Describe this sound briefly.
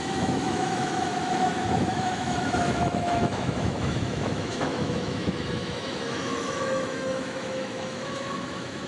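Freight train passing close by.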